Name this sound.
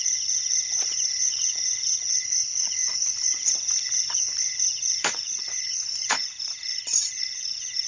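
insect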